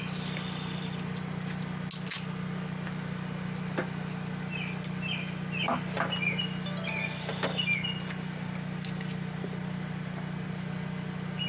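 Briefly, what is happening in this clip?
Small birds chirping in short groups over a steady low hum, with a few sharp clicks from a hand wire crimper and wires being handled.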